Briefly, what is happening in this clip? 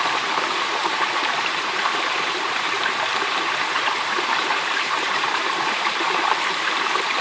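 A steady, even rush of flowing water.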